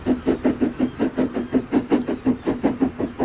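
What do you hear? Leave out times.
BR Standard Class 4 4-6-0 No. 75069, a two-cylinder steam locomotive with a double chimney, working a train under steam: a steady run of rapid, even exhaust beats.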